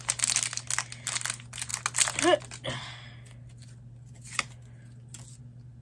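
Foil wrapper of a Pokémon trading card booster pack crinkling in the hands and being torn open, with a short hummed vocal sound about two seconds in, then only a few light rustles and clicks.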